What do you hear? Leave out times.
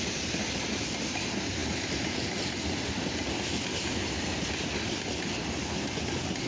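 Freight train hauled by a VL11 electric locomotive passing close by: a steady rumble of wagon wheels clattering over the rail joints.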